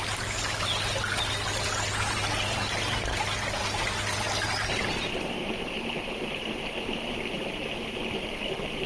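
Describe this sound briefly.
Shallow river water running and trickling over stones in a steady wash.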